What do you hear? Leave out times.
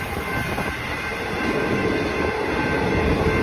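Level crossing bells ringing steadily over the rumble of Melbourne suburban electric trains on the crossing, with scattered wheel knocks.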